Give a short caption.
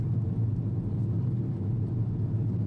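Cabin noise inside an Airbus A330-200 airliner climbing just after takeoff: the twin turbofan engines and airflow make a loud, steady, low drone that does not change.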